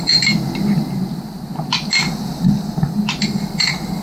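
Light, ringing clinks of a drinking glass being handled: about seven short taps, unevenly spaced, the loudest just after the start and about two seconds in.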